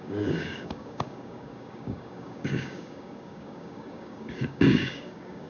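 A man stifling burps in his throat, three short ones, the last and loudest about four and a half seconds in.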